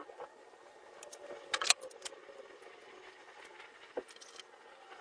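Light clicks and taps of small parts being handled at a 3D printer's hot-end carriage, with a sharp cluster of clicks about two seconds in and a few faint ticks after.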